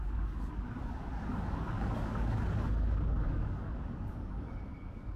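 A motor vehicle driving past on the street: its noise grows louder to a peak about two and a half seconds in, then fades away.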